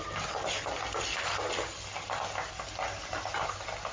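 Peeled garlic cloves frying in hot oil in an earthenware pot, a faint sizzle with scattered small crackles, while a wooden spatula stirs them.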